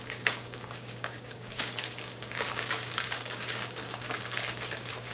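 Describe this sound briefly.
Plastic and paper wrappers of bandage and gauze packets crinkling irregularly as hands sort through a first-aid kit, over a steady low hum.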